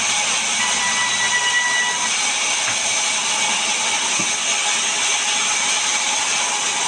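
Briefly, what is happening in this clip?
Sawmill band saw running and cutting timber: a steady, high-pitched hiss with a thin whine from the blade.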